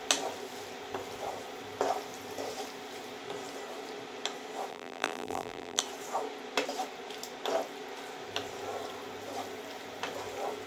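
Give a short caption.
Spatula stirring and scraping a thick mushroom and pea masala as it is stir-fried in a nonstick kadhai. Irregular taps and clicks of the spatula on the pan come over a steady low hum.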